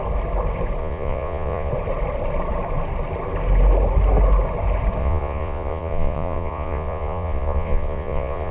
Soundscapes > Nature
Long recording of a waterfall , recorded with a home made hydrophone.